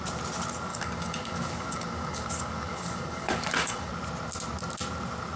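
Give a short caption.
A hand rummaging through a bowl of popped popcorn, the light puffed pieces rustling and crunching softly against each other and the bowl.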